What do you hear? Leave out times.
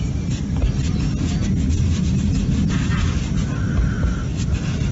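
Small paintbrush stroking paint onto a hardened ready-mix filler surface: faint, scratchy, irregular brush strokes over a low steady background hum.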